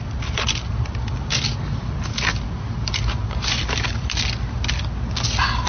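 Irregular crunching and crackling clicks over a steady low hum.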